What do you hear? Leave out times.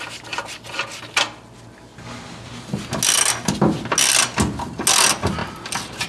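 Hand socket ratchet clicking in repeated strokes as it backs out the crossmember-to-frame bolts.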